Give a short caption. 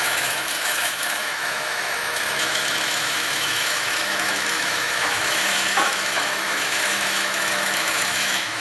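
Corded electric drill boring at the top of an aluminium window frame in two long, loud runs.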